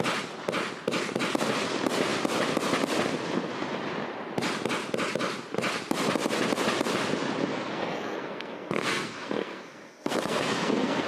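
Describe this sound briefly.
A 500 g, 35-shot consumer firework cake firing shot after shot, its launches and bursts overlapping in a dense run of sharp pops.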